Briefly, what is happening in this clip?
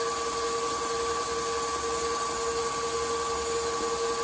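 Electric stand mixer whipping eggs while sugar is added gradually: a steady motor whine over the whisk's whir.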